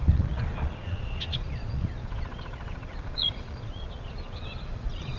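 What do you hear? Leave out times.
Birds calling outdoors.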